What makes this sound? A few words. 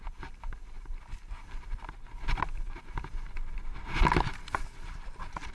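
skis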